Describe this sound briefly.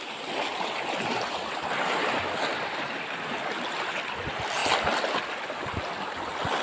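Sea waves washing over a rocky shore.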